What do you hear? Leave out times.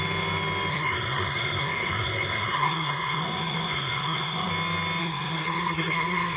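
DJI Phantom quadcopter's four electric motors and propellers whining steadily in flight, heard up close from the camera mounted on the drone. The pitch shifts slightly a couple of times as it manoeuvres.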